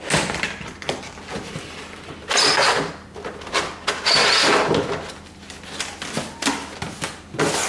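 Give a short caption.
Cardboard packaging being opened and handled: irregular scraping, sliding and rustling of box and paper, broken by a few thuds on the wooden tabletop.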